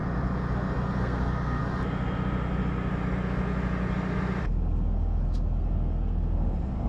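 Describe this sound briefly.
Tor-M2 tracked air-defence vehicle's engine running as it moves over mud, a steady low rumble with a steady hum.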